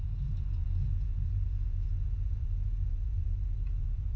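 Steady low rumble, with a couple of sharp clicks near the end.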